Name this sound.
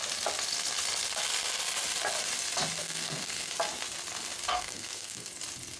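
frying pan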